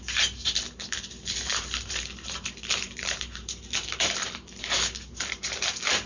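Wrapper of a 2022 Panini Contenders football card pack crinkling and tearing as it is opened by hand, in a run of short, irregular crackles.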